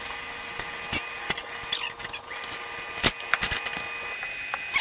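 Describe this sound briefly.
Wire-feed (MIG-type) welder laying short welds on steel L-channel.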